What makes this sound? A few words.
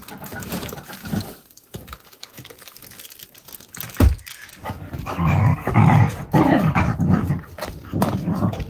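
dog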